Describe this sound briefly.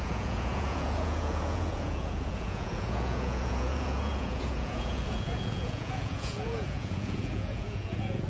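Vehicle and road rumble heard from the open back of a moving truck: a loud, steady low drone with uneven surges in the bass, and faint voices underneath.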